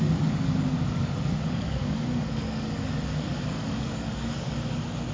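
Classic cars driving slowly past. A late-1950s Ford sedan's low engine note is loudest at first and fades as it moves away, and a 1970s Ford pickup rolls by after it with a quieter low rumble.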